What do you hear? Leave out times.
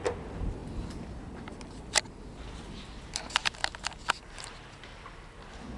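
Scattered sharp clicks and knocks over a steady low rumble: a few single ones.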